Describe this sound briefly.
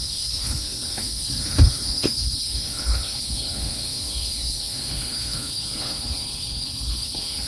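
Steady high-pitched drone of an outdoor insect chorus.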